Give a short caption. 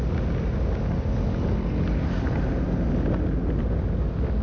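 Motorcycle engines running in a mass parade of motorcyclists, with engine notes rising and falling, under strong wind rumble on the microphone.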